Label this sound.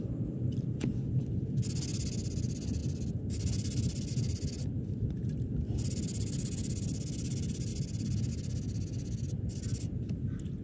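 hiss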